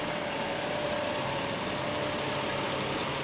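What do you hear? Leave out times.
Concrete mixer truck's diesel engine running steadily at idle.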